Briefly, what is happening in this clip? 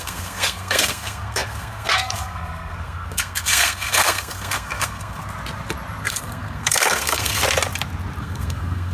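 A hand shovel scraping the ground and tossing dirt and gravel into the bed of a radio-controlled Western Star dump truck model: repeated sharp scrapes, clinks and rattles of stones landing, in irregular bunches. A low steady hum runs underneath.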